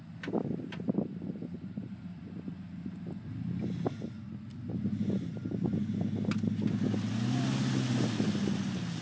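Ford Bronco's engine revving up and down under load as it pulls a stuck truck out of mud on a tow strap, with a few sharp knocks early on and a rushing noise near the end.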